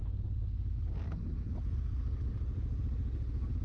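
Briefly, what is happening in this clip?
Motorcycle engine running on a ride over a gravel road, with heavy low wind rumble on the helmet-mounted microphone.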